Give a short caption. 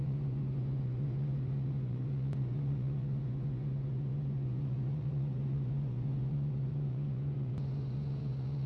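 Helicopter in flight, heard from inside the cabin: a loud, steady engine and rotor drone with one strong low hum.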